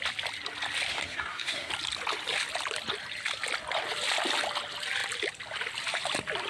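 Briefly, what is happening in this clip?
Footsteps through wet grass and shallow stream water, with irregular splashes and a trickle of flowing water.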